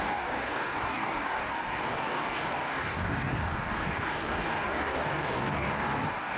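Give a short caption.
Diesel engines of single-deck buses running as the buses manoeuvre slowly in and out of a bus depot, with a steady engine hum under general yard noise.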